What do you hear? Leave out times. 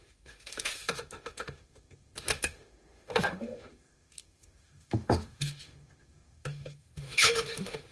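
Tree supports being broken off a PLA 3D-printed watering can: sharp plastic cracks and clicks, with the hollow printed can knocking and rubbing as it is turned in the hands.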